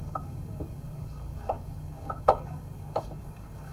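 A few light, sharp metal clicks and taps, one every half second or so and the loudest about two and a half seconds in, from a bolt and nut being handled against a car's lower suspension arm, over a steady low hum.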